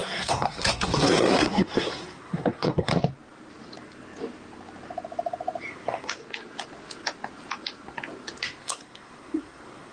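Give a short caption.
Electric hand mixer whipping cream in a glass bowl.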